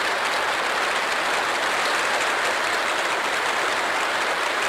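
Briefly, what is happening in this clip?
Large audience applauding steadily in a sustained ovation, heard on a 1930s film soundtrack.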